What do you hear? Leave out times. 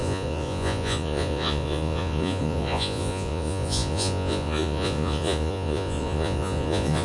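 Eating sounds: soft chewing and scattered light clicks of a metal spoon against a ceramic soup bowl.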